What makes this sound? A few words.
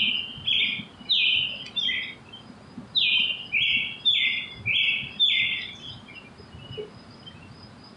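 songbird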